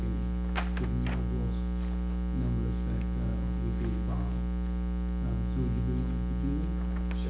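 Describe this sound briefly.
Steady electrical mains hum with a ladder of overtones, with faint indistinct low talk underneath and a few sharp small clicks.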